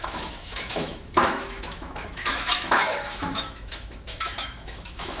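Steel swords and armour clashing and clattering as several fencers fight a cut-and-thrust melee: many quick, irregular metal strikes, the loudest about a second in.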